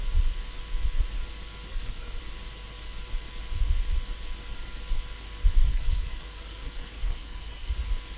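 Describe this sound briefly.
Computer mouse clicks scattered through, over a steady hiss and a faint electrical hum. A few dull low thumps come and go.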